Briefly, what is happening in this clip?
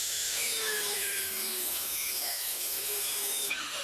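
Handheld angle grinder with a thin cut-off disc cutting through the thin sheet steel of a metal can, its whine wavering in pitch as the disc bites.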